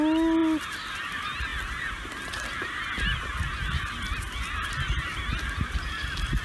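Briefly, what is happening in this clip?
Two short alpaca hums.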